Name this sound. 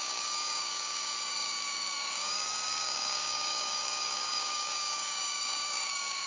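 electric drill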